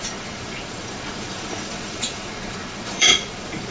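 A fork tapping and scraping lightly on a dinner plate, with one sharp, loud clink about three seconds in.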